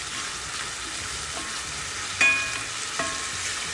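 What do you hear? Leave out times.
Chicken, shrimp and crab sautéing in oil in a pot with a steady sizzle while a spatula stirs them, scraping the pan now and then.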